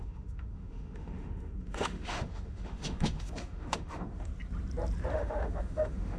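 Fishing boat's engine running with a steady low rumble, with scattered short clicks and knocks on board.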